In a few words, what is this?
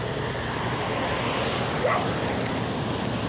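dog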